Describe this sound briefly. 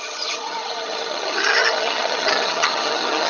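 Bandsaw blade cutting a curved line through a thick wooden block.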